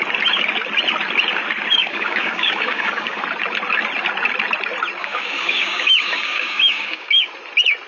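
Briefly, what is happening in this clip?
Dugongs calling underwater: a stream of short, high chirps that sweep up and down in pitch, heard over a steady crackling underwater noise.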